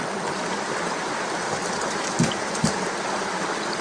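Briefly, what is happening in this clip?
Steady rushing background noise throughout, with a few scattered short knocks.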